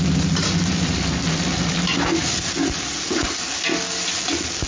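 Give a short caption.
Mutton pieces with bone and fat sizzling as they fry in hot oil with onions in a large pot. A ladle stirs them.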